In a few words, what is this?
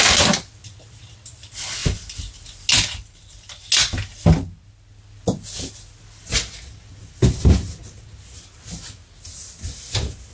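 plastic bags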